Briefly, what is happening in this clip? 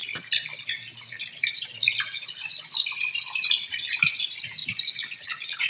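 A jet of water from a homemade 12-volt DC centrifugal pump spattering into a plastic basin: a steady high patter of fine splashes and drips.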